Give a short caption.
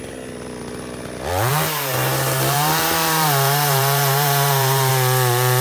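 Two-stroke petrol chainsaw cutting through a felled log at full throttle, its engine pitch sagging several times as the chain bogs in the wood.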